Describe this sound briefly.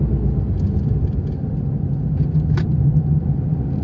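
Holden Commodore SS V8 engine heard from inside the cabin at speed on a racetrack, its revs rising and falling as it pulls down the straights and eases off for corners, with steady road and tyre noise underneath.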